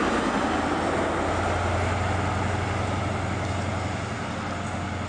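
GWR Class 43 (InterCity 125) power car 43092 passing close by as the high-speed train pulls away: a steady low diesel drone over the rumble of wheels on the rails.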